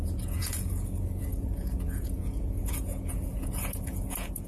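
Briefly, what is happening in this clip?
Close-up mukbang eating sounds: chewing chicken salad on crackers, with scattered crunches, clicks and scrapes against a plastic takeout tray, over a steady low hum.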